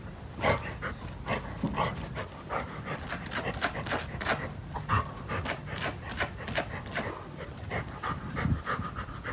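Golden retriever panting in quick, irregular breaths close to the microphone.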